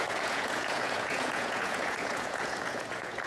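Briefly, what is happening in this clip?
Audience applauding.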